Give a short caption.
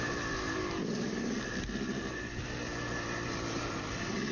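Yamaha 250 two-stroke dirt bike engine being ridden hard.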